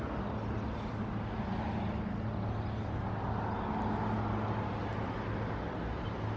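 A steady, low engine hum with outdoor noise, holding at an even level throughout.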